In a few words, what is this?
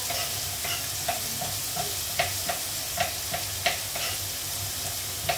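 knife chopping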